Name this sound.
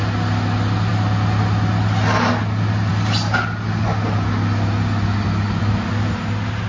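excavator engine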